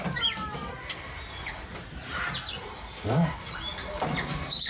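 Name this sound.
cockatoo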